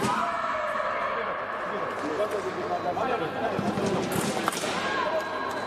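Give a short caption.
Indistinct voices echoing in a large sports hall.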